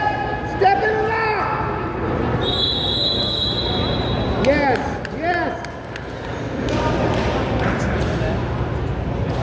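Shouting from the sidelines of a wrestling match in a gym, with a referee's whistle blown once, about two and a half seconds in, for about a second, stopping the action. More loud shouts follow about four and a half seconds in.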